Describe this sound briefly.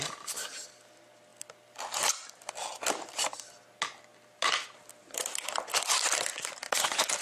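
A cardboard hockey card box being opened and a foil card pack torn open by hand.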